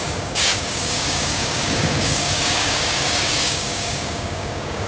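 Hand-held pressurized spray nozzle hissing as it sprays fluid onto a steel part: a steady hiss with a brief surge about half a second in, tailing off near the end.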